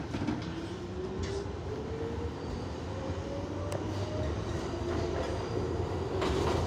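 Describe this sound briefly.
R62A subway train pulling away.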